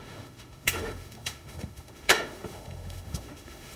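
A few light knocks and clicks as a wrapped steel exhaust header is handled and turned over, the two sharpest about one second and two seconds in.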